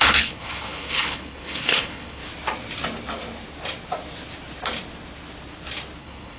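Scattered small metal clinks and knocks as a steel bracket plate and bushing are handled against a truck's front suspension arm, the sharpest one just after the start and another about two seconds in.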